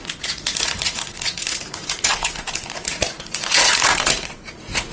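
Trading-card pack wrapper crinkling and tearing as it is opened by hand, with irregular crackles and a louder stretch about four seconds in.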